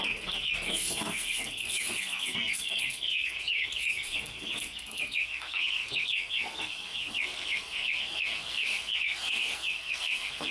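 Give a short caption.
A flock of young broiler chicks peeping continuously, many at once, in a dense high-pitched chorus. The chicks have been sprayed wet with disinfectant and are chilled.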